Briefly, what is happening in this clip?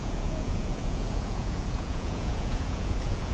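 Steady rushing noise of a floodwater torrent pouring down beside and across the road, mixed with the car's road and engine rumble, heard through the open car window.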